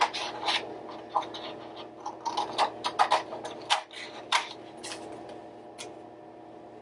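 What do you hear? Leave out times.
Scissors snipping through construction paper to cut out a small curved piece.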